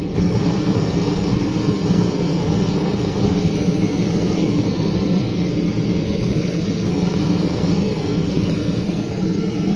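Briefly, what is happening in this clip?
Jeweller's torch flame running with a steady roar while it heats small folded brass pieces to a red glow.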